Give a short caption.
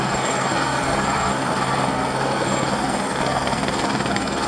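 Airbus AS350 B3e (H125) helicopter running steadily: a high turbine whine over the low, even drone of the rotor.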